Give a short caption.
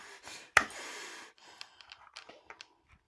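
Soft slime being squeezed and kneaded by hand, giving faint irregular squelches and small sticky pops.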